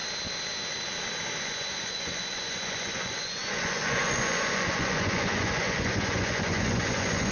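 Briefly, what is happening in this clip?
JetsMunt M70XBL model jet turbine running, heard close up from a camera mounted on the model's fuselage: a steady loud rush with a high whine.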